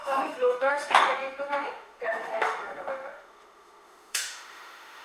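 Dishes and pans clattering and scraping with a wavering squeak, then a butane kitchen blowtorch lights about three and a half seconds in with a sudden burst and keeps up a steady hiss as it browns meringue.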